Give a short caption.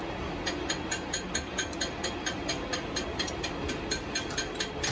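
Manual metal lathe running with a steel gear blank in its chuck: a steady machine hum with a whine of several tones.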